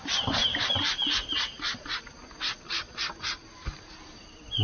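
Hand spray bottle squeezed rapidly, giving short hissing spurts about five times a second in two runs with a brief pause between them. It is spraying pest treatment onto vegetable plants. Short high chirps sound alongside the first run, and a low voice begins near the end.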